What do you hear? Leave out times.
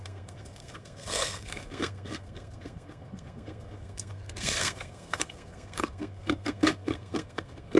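Freezer frost being bitten and chewed.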